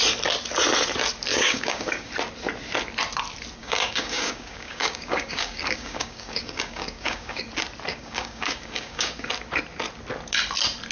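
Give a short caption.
Close-up eating sounds of a person chewing and biting spicy stir-fried pork and green onion kimchi: many quick wet mouth clicks and smacks.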